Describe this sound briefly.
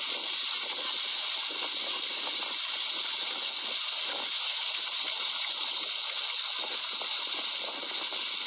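Spring water gushing steadily from a pipe spout and splashing over a large plastic water jug held in the stream.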